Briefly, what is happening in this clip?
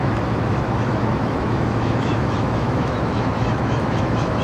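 Outdoor ambience of steady background noise with a low hum.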